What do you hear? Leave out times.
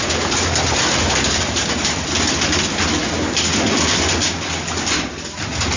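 Domestic pigeons cooing.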